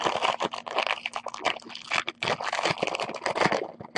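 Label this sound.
foil wrapper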